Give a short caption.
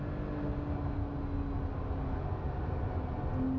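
Porsche 911's flat-six engine heard from inside the cabin at racing speed, with road and wind noise.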